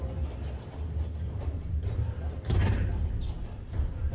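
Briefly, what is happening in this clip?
Boxers sparring: gloved punches landing with dull thuds and slaps at irregular intervals, a few sharper hits standing out.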